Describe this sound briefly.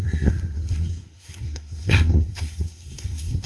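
Uneven low rumbling of wind and handling noise on a phone's microphone as it is carried through leafy bushes.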